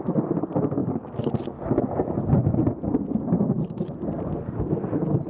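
Thunder from a supercell thunderstorm, rumbling loud and continuous with a crackling texture throughout.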